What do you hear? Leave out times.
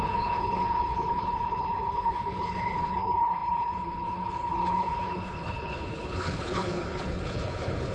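Union Pacific freight train rolling through a curve: a steady rumble of the cars with wheel flange squeal.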